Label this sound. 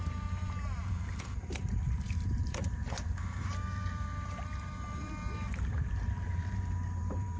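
electrofishing shocker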